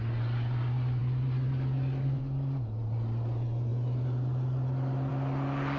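Volvo VN racing truck's 16-litre diesel engine, tuned to about 1,500 hp, running at steady high revs as the truck drives. The note drops slightly in pitch about three seconds in and then holds steady.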